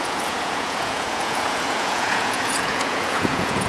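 Steady outdoor background hiss, with a few faint taps and a soft knock near the end.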